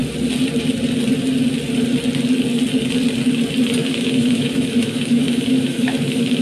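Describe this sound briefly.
A steady, even low mechanical hum, like a motor or fan running, with a faint hiss above it.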